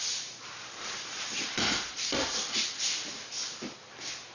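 Two grapplers scrambling on a rubber floor mat: bodies and clothing scuffing and rustling, with two heavy thuds of bodies hitting the mat about one and a half seconds in, half a second apart, and a few lighter knocks after.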